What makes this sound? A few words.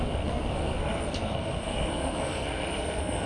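freight train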